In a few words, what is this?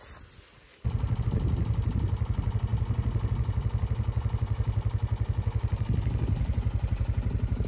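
engine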